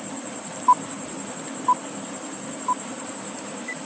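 Countdown timer beeping once a second: four short beeps of the same pitch, then a fainter, higher beep near the end, over a steady high-pitched hiss.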